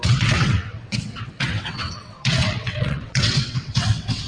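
Several basketballs bouncing on a hardwood gym floor: irregular, overlapping thuds as players dribble and shoot.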